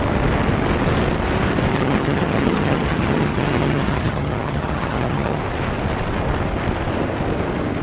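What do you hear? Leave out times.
Heavy wind rush over the microphone at track speed on a BMW S1000RR sportbike, with the bike's inline-four engine running underneath.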